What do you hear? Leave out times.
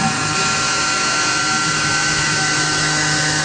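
Tormach PCNC 1100 CNC mill cutting a part during waterline roughing: the spindle and end mill run with a steady whine of several fixed tones, over the steady hiss of flood coolant spraying onto the cutter.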